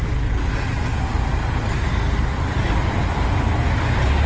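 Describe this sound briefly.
Road traffic on a busy town street, a steady low rumble of passing cars and vans.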